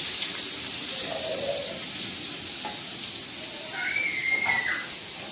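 Pieces of katla fish frying in oil in an iron wok, sizzling steadily.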